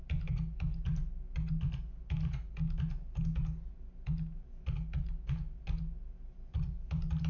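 Typing on a computer keyboard: quick keystrokes in uneven runs, with brief pauses between them.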